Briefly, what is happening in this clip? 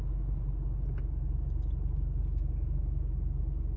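Street traffic: a steady low rumble.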